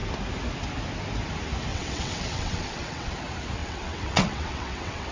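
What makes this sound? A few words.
rainy street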